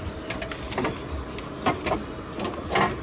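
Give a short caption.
Plastic knocks and clacks from a refrigerator's shelves and clear crisper drawer being handled: a few separate knocks.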